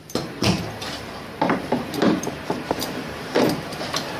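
A stainless-steel mixer-grinder jar and its plastic lid being handled: a handful of separate knocks and clinks as the lid goes on and the jar is set onto the motor base, the loudest about three and a half seconds in.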